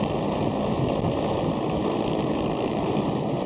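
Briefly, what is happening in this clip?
Large transport helicopter hovering overhead: steady rotor and turbine noise at a constant level.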